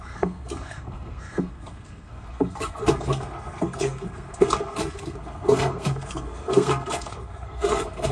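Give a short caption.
Yogurt being churned into butter with a hand-driven wooden churn: the thick liquid sloshing and splashing in the vessel with quick, repeated strokes.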